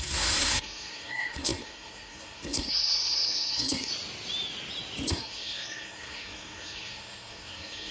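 A short swish, then four sharp knocks about a second apart, matching a miniature pickaxe striking and digging into sand. Birds chirp faintly in the background.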